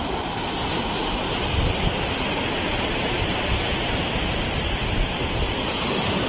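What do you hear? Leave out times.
Small surf breaking and washing up a shallow sandy beach.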